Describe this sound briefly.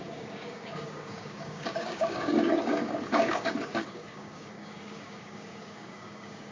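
Toilet flushing.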